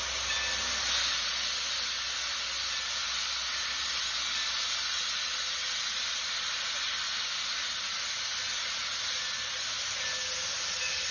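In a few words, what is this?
steam locomotive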